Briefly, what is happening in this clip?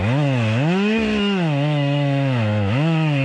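Two-stroke chainsaw cutting wood, its revs rising and falling as it works through the cuts.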